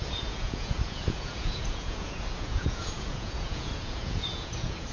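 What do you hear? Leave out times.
Outdoor park ambience.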